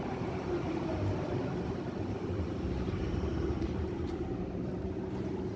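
Berlin U-Bahn U7 train standing at an underground platform just after running in, its equipment giving a steady electrical hum on a few held tones over a low rumble.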